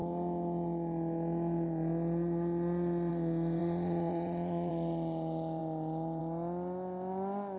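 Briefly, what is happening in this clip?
Longtail racing boat's engine running hard at high revs, a loud steady drone that wavers a little in pitch now and then.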